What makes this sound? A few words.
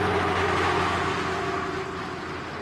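street traffic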